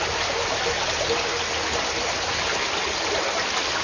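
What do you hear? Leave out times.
Mountain stream water running over rocks, a steady babbling rush.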